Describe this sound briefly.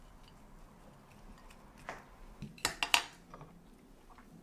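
Cooking utensils clinking and tapping against a frying pan and a ceramic plate as stir-fried anchovies are served.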